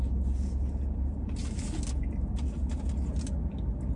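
A man chewing a soft grilled flatbread sandwich: faint mouth clicks and a brief rustle about one and a half seconds in, over a low steady hum.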